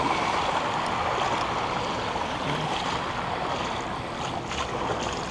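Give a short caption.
Small waves lapping and breaking in shallow bay water, with wind on the microphone: a steady rush without rhythm.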